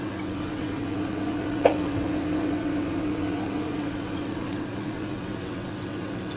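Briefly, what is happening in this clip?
Steady hum of an aquarium pump with faint water noise.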